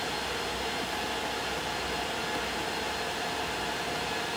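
Steady background noise: an even hiss with a faint low hum, unchanging throughout, with no distinct events.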